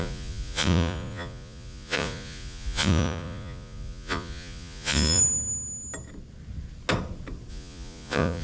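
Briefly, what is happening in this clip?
Sledgehammer blows on a steel bar driven against the seized gland nut of a Komatsu D41A bulldozer's hydraulic cylinder.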